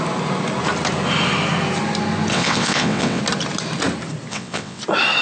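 A quick run of sharp clicks and taps from handling an air handler's metal electrical box and wiring, over a low steady hum that fades out about halfway.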